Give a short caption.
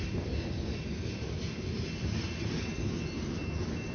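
Freight train of covered hopper cars rolling steadily past, a continuous rumble of wheels clacking over the rails. A railroad crossing's warning bell rings repeatedly over it.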